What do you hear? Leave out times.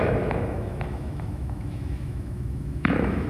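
A tossed tennis ball landing on a gym floor and bouncing, the bounces coming quicker as it settles.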